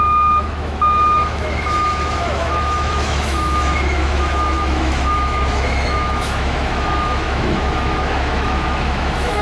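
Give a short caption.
Fire truck backing up, its reversing alarm beeping steadily over the low rumble of its diesel engine.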